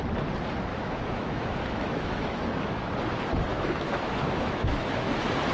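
Whitewater rapids rushing steadily, with a couple of short low thumps around the middle.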